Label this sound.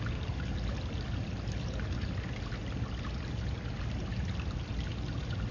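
running water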